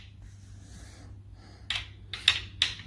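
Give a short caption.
Irregular light clicks and taps of steel bolts and metal sofa-bed frame parts being handled and fitted by hand into a wooden plinth, with a couple of brief scraping rustles. A faint steady low hum runs underneath.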